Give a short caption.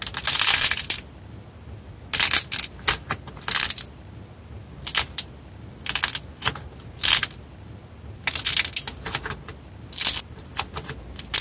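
Hardened clay sculpture being squeezed and broken apart by hand, crackling and crunching as it cracks. A few faint clicks come first.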